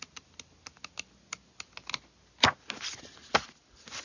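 Pages of a thin paperback flicked through one after another, a quick run of light paper clicks, then two louder knocks in the second half.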